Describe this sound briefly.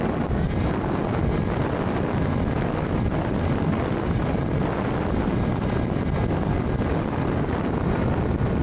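Wind rushing over the onboard camera's microphone on a Bixler 2 foam RC plane in flight, with the electric motor and propeller running underneath as faint whining tones that come and go.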